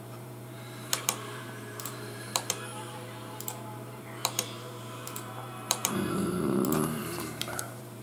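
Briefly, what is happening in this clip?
A few scattered computer-key clicks, several in quick pairs, over a steady low electrical hum.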